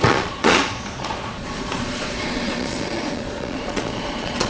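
Black cardboard MRE ration box being handled: two short knocks in the first second, the second louder, as the box is put down and handled, then quiet steady room noise with faint light rustling near the end.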